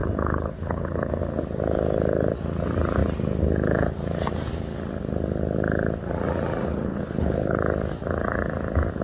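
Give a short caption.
Balinese cat purring steadily and faintly while it is stroked on the head, a content purr.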